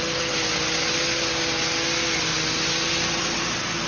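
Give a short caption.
5TG-80 paddy rice thresher running, its small engine and threshing drum making a steady mechanical hum with a dense rushing hiss as rice stalks are fed through.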